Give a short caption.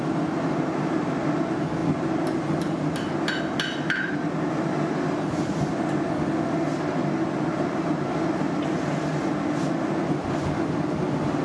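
Blacksmith's hand hammer striking hot steel held in tongs on an anvil.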